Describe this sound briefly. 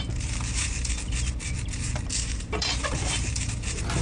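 Small clicks and rustling of twine and mesh sandbags being handled as jute twine is tied onto a toy trailer's rail, over a steady low hum.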